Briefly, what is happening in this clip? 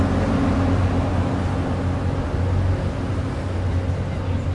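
Cassiopeia sleeper train's passenger cars rolling slowly past on the rails, with a steady low hum that gradually fades as the cars move off.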